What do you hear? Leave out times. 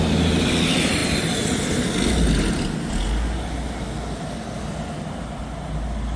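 Road traffic: cars and trucks driving past one after another, each swelling and fading.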